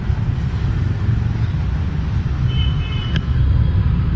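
Steady low rumble of city street traffic, with a short high beep about three seconds in.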